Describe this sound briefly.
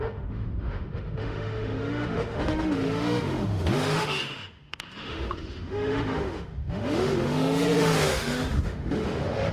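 Off-road race buggy's engine revving hard, its pitch climbing and dropping again and again as it accelerates and lets off over rough dirt.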